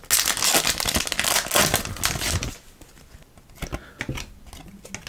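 A foil hockey-card pack wrapper torn open and crinkled for about two and a half seconds. It is followed by faint ticks of cards being slid and flicked through the hands.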